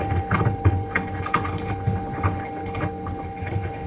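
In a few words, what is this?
door switch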